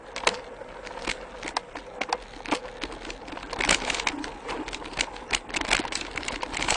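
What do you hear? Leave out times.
Mountain bike riding over a rough dirt trail.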